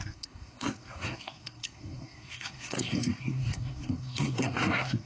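Plastic turnball ball being struck by a mesh plastic racket as it swings around its pole: sharp knocks, one every second or two.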